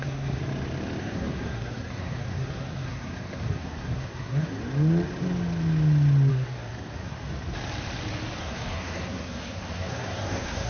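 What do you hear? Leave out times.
Several cars drive slowly past on a wet road, their engines running steadily over tyre hiss.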